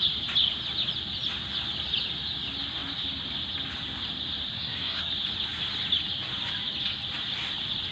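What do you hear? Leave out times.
A large flock of four-day-old chicks peeping without a break, a dense mass of high, short cheeps, with a faint steady hum underneath.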